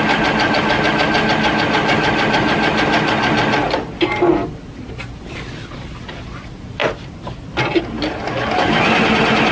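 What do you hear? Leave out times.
Computerized sewing machine (DX7) running steadily as it top-stitches a pillowcase band.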